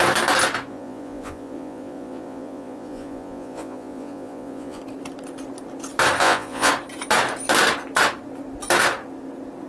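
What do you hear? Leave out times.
Small metal shim spacers clinking as they are pulled out of a freshly welded stainless steel wire basket and set down.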